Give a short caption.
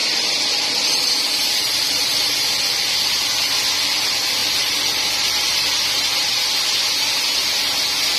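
Vertical band sawmill running and sawing through a teak log: a steady, even noise of motor and blade, with a hum underneath.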